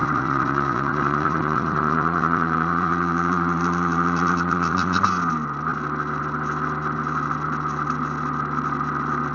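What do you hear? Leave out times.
Aprilia AF1's two-stroke single-cylinder engine running under way.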